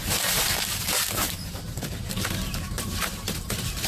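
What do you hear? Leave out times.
Irregular rustling and crackling of leafy corn stalks being cut and pulled out. A dove coos faintly a few times in the background.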